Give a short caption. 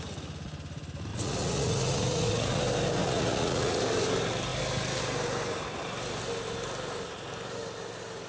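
Small youth snowmobile engine (Yamaha SRX 120) running as the sled is ridden around, its pitch rising and falling with the throttle.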